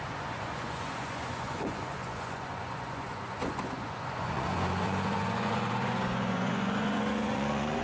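Steady traffic noise with two sharp clicks, then a city bus's diesel engine pulling away from about halfway through, its pitch rising steadily as it speeds up.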